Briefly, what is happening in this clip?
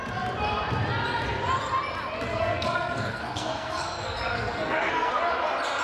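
Basketball dribbled on a hardwood gym floor, with repeated sharp bounces, under the voices of players and spectators echoing in a large gymnasium.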